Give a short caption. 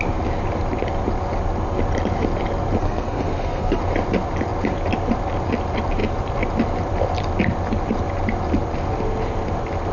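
A person chewing mouthfuls of a soft burger (a plant-based Impossible Whopper) close to the microphone: small wet mouth clicks over a steady low hum.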